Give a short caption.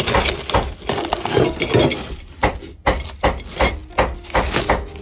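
Rummaging: old rags being pulled out of a metal box that holds a glass bottle, giving irregular scrapes, rustles and small knocks against metal and glass.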